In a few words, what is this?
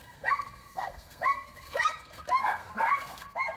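dog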